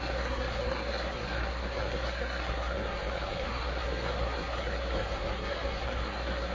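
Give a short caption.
Oven running while a turkey roasts inside: a steady hum and whir with one steady whine.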